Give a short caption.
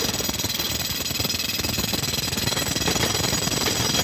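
A few short knocks.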